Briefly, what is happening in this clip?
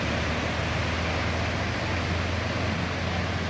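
Ocean surf breaking and washing up a sandy beach, a continuous steady rush of waves.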